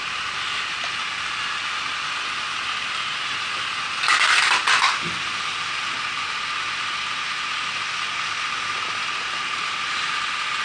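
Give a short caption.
Battery-powered Plarail toy trains whirring steadily along plastic track, with loud plastic clattering as trains tumble off and crash into a pile.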